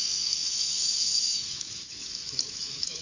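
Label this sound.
scuba bubbles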